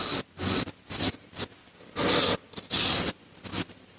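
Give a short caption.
A large straight razor scraping through lathered stubble on the neck and jaw, in a quick run of short rasping strokes.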